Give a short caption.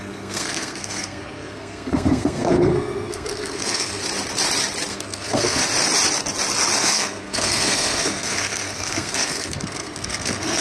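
Clear plastic wrapping crinkling and rustling in irregular bursts as it is handled and pulled off packed fan parts, with scattered light knocks.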